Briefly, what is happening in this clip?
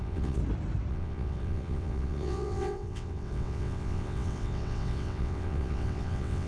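Heritage railway diesel train running slowly with a steady low rumble, and a locomotive horn sounding four short toots.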